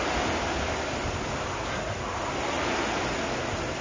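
Rowing machine's fan flywheel spinning with a steady rushing whoosh that swells with each pull, roughly every two and a half seconds.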